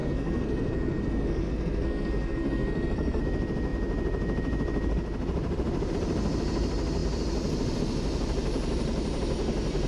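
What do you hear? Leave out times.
Helicopter engine and main rotor running loud and steady as it descends and sets down on the landing pad, picked up by a camera mounted outside the cabin.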